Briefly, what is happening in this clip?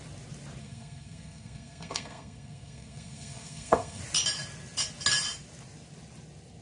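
Tongs, dishes and cups clinking and knocking around a tabletop electric grill-and-hotpot cooker. The knocks are scattered.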